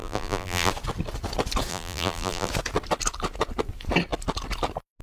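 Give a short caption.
Close-up mouth sounds of eating.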